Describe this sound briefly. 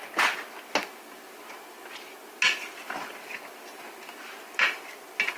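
Wooden spoon knocking against the side of an enamel pot while stirring a thick stew mixture: about six sharp knocks at uneven intervals.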